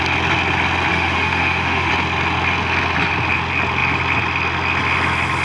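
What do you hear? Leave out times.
Fiat 480 tractor's three-cylinder diesel engine running steadily under load while driving a rear-mounted rotavator through dry soil.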